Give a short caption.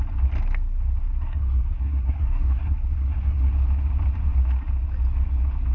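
Steady low rumble of a Mazda MX-5 on the move, its four-cylinder engine and road noise heard onboard at an even pace.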